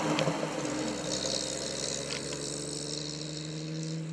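Sunbeam Speed 20 Monte Carlo's 2.9-litre straight-six engine running as the car drives past, loudest at the start and fading steadily as it moves away, leaving an even engine hum.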